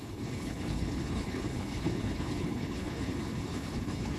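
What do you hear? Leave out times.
Street traffic of passing diesel trucks: a steady low engine rumble.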